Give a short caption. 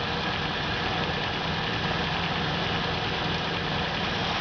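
Wood lathe running as a hand-held turning chisel cuts a spinning wooden spindle: a steady scraping hiss of the tool shaving the wood over the lathe's motor.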